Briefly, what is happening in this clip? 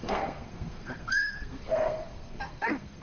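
Young border collie puppies yipping, whining and giving small barks: about a dozen short high-pitched calls.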